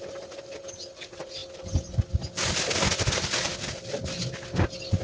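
Hands working a soft shortcrust dough on a stainless steel counter, giving soft thumps and pats. A plastic bag crinkles for about two seconds as the dough is pushed into it, then a few more thumps follow. A faint steady hum lies underneath.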